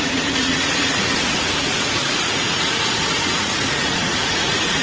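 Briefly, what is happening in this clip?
Steady hissing machine noise from a running CNC lathe with an automatic bar feeder, with faint motor hum underneath.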